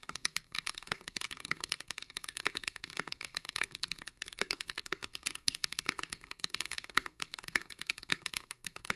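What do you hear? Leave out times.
Fast typing on a mechanical keyboard with stock RAMA Duck switches, unlubed as shipped, in an Ikki68 with a polycarbonate plate.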